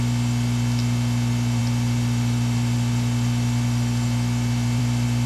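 Steady low electrical mains hum, a deep tone with an overtone above it; nothing else stands out.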